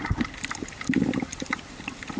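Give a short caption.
Water heard through a submerged camera while snorkelling.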